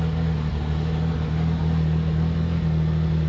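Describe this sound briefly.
BMW M4 GT3 racing car's twin-turbo straight-six idling steadily while warming up.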